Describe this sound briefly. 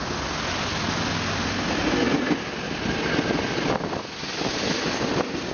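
KRL Commuterline electric multiple unit train approaching and running past, with a continuous rumble of wheels on the rails that grows louder.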